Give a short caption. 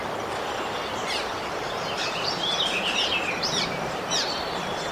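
Birds chirping and calling in quick, varied notes over the steady rush of a stream.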